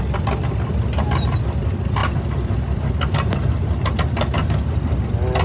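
Antique tractor engine running at low speed as it drives past, a steady low rumble with scattered sharp clicks.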